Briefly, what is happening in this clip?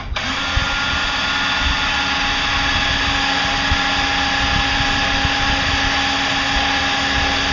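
Power drill with a 3/4-inch spade-type speed bore bit boring a hole through the wall of a plastic water basin.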